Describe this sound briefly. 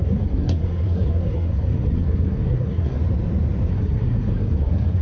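Steady, deep rumble of an airliner's jet engines and rushing air, heard from inside the passenger cabin in flight.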